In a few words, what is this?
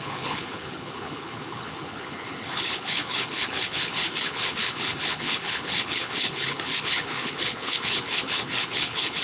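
sandpaper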